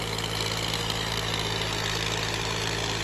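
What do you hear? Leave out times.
Massey Ferguson 240 tractor's three-cylinder diesel engine running steadily under load as it pulls an implement through a flooded paddy field, growing slowly louder as it comes closer.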